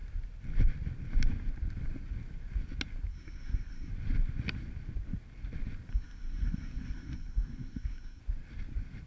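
Skis running through soft snow, heard through a camera worn by the skier: a rough low rumble throughout, with three sharp ticks at about one and a half, three and nearly five seconds.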